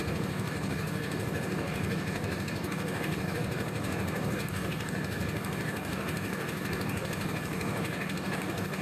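Motorboat engine running steadily at cruising speed, a constant low, fast-pulsing drone.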